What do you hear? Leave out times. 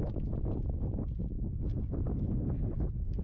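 Footsteps on a rocky path: irregular sharp clicks and scuffs of boots and trekking poles on stones, over a steady wind rumble on the microphone.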